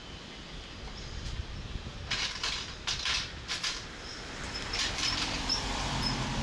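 Handling noise at a shop counter: short bursts of rustling and clicking, loudest a few seconds in, with a faint high chirp repeating about twice a second near the end.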